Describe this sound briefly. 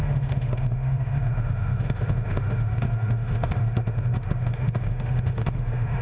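Arctic Cat Wildcat Sport side-by-side's engine running as it drives along a trail, heard from on board, its revs rising and falling as the driver works the throttle.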